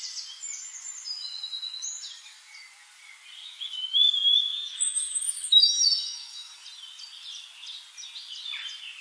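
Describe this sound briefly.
Songbirds singing.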